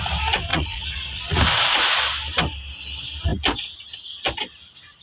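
Several light clicks from a vehicle's steering-column wiper switch being worked, with one brief hissing swoosh about two seconds in, while the repaired wiper circuit is tested.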